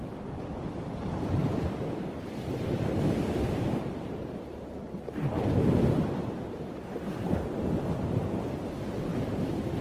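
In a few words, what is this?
wind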